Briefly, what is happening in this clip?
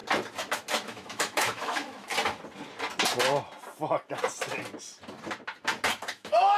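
A rapid, irregular run of knocks, rustles and clatter, with short snatches of voice mixed in.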